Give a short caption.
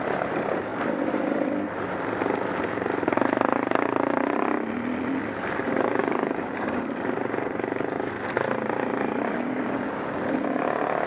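Dual-sport motorcycle engine running on a rough dirt road.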